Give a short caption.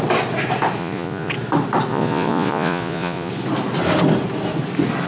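Scattered light clicks and knocks of small objects being handled.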